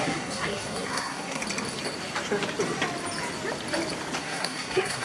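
Low murmur of a seated audience in a large hall, with light footsteps and small scattered knocks as students cross the stage.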